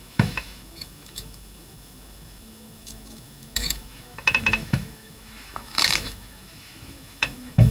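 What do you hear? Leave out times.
Small everyday-carry items being handled and set down: scattered clicks, taps and dull knocks.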